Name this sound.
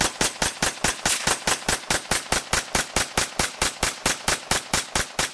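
rifle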